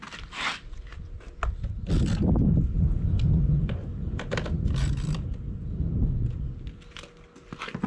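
A dirt bike's plastic side number plate and seat being fitted back on by hand: scattered clicks, knocks and scraping of plastic against the frame, with a low rumble through the middle.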